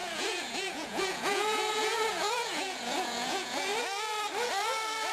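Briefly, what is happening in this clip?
High-revving small nitro engines of two 1/8-scale buggies, a Hot Bodies D8 and an Associated RC8, repeatedly climbing and dropping in pitch as the throttle is worked.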